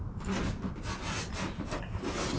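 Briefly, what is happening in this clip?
Foil-faced foam insulation board being handled and pushed up against a fiberglass camper shell roof, rubbing and scraping in several irregular bursts.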